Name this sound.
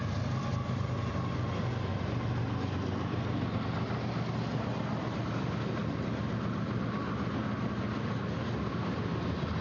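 freight train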